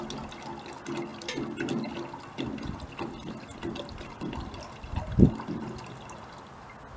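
Water being poured from a 2-litre plastic bottle into the small gasifier's water tank. A single low thump a little past two-thirds of the way through is the loudest sound.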